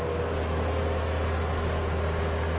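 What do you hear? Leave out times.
Bobcat S220 skid-steer loader's diesel engine running steadily while it works, with a higher whine that wavers in pitch a few times.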